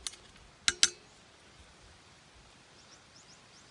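Four sharp metallic clicks of a screwdriver tip knocking against the metal terminal box and wiring of an electric water pump, the last two, close together about a second in, the loudest and ringing briefly.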